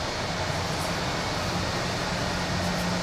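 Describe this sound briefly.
Airliner jet engines running at taxi idle: a steady whooshing roar with a low hum underneath, the level constant throughout.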